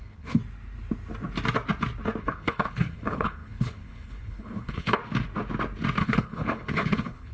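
Hand chamfering of bridge-pin holes in a wooden guitar bridge: a small hand tool scraping and clicking irregularly against the wood.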